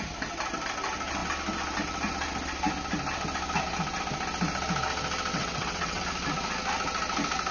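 Small diesel goods vehicle's engine chugging unevenly as it creeps past close by, with crowd voices around it.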